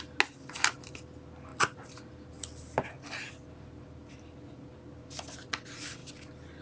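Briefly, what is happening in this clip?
Adhesive tape being laid along the edges of chipboard and cardstock and pressed down: scattered small clicks and taps.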